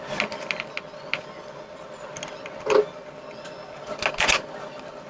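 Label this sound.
soldering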